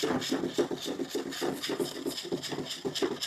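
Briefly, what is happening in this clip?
Old paint being stirred in its tin, a stirrer scraping and churning round the inside in long runs of rapid strokes to mix back paint that has sat for a long time.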